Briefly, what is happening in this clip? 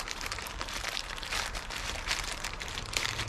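Thin plastic packaging bag crinkling and crackling as it is handled, over a low steady hum.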